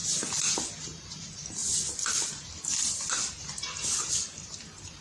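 Hands kneading moist, crumbly maida dough in a stainless steel bowl: soft squishing and rubbing, with several sharp clicks. The handling quietens near the end.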